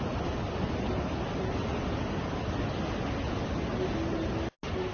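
Sea surf breaking over rocks along the shore: a steady rushing noise of waves, broken by a split-second dropout about four and a half seconds in.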